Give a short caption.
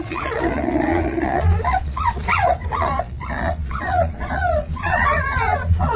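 Five-week-old micro exotic bully puppies whimpering and yipping as they play-fight, a run of short, high, wavering cries one after another.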